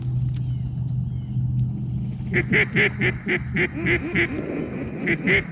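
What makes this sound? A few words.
duck quack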